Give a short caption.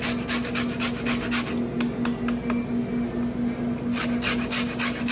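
Citrus rind being grated on a metal box grater.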